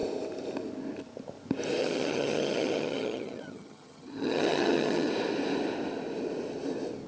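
A person breathing slowly: two long breath sounds, the first about one and a half seconds in and a longer one from about halfway through.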